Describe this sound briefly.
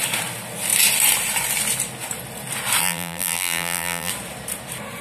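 Steel spoon stirring dry puffed rice in a stainless steel bowl: the puffed rice rustles and crunches as it is turned over, and the spoon clinks sharply against the bowl a few times.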